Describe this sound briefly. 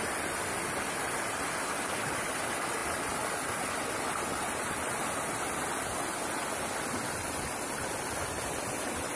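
Shallow rocky stream rushing and splashing over boulders, a steady loud rush of water.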